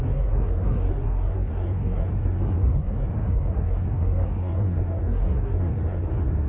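Boat engine running with a steady low hum, under a rush of wind and water noise.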